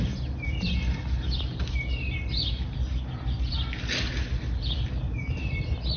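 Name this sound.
songbird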